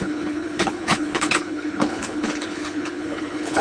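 Scattered clicks, taps and clatter of hand tools being handled while a pair of snips is fetched, over a steady low hum.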